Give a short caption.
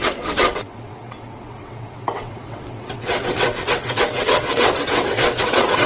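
Cauliflower being grated on a stainless-steel box grater: quick back-and-forth strokes of the florets across the grater's teeth.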